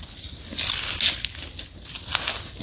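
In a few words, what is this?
twigs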